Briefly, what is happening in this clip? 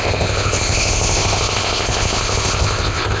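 Fishing boat's engine idling with a steady, rapid beat while the net is hauled.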